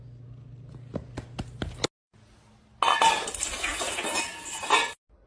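A few sharp clicks, then a loud clattering rattle for about two seconds of a bowl being pushed at speed across a tiled floor.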